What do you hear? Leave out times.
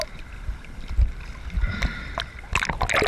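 Water sloshing, gurgling and splashing around a camera held at and just under the surface by a swimming snorkeler, in irregular bursts.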